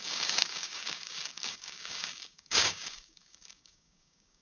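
Footsteps crunching and rustling through dry forest litter and undergrowth, dense for the first couple of seconds, with one louder crunch a little under three seconds in, then only a few faint crackles.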